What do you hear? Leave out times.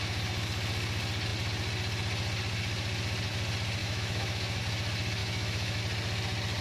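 Band sawmill running steadily as its blade cuts a slab off a teak log: a constant low motor drone under the hiss of the cut.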